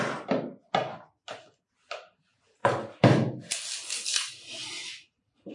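Plate and serving bowl knocking and scraping against each other and the tabletop as the bowl of rice is flipped over onto the plate: a string of short clatters, with a longer scraping sound in the second half.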